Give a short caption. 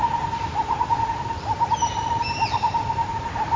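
Forest animal calls.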